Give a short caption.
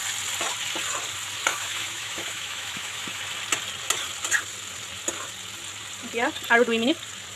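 Chicken pieces sizzling in hot oil and masala in a metal kadai while a steel spoon stirs them, its edge clicking and scraping against the pan now and then over the steady frying hiss.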